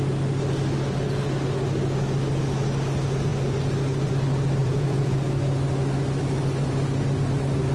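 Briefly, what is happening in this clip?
Steady drone of running industrial plant machinery: a constant low hum under a broad rushing noise, unchanging throughout.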